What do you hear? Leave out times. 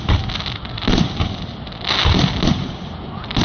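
Aerial fireworks display.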